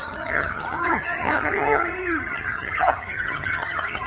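Several Bornean shamas (murai batu borneo) singing at once in their contest cages: a dense, unbroken tangle of rich whistled phrases, with notes arching up and down over one another.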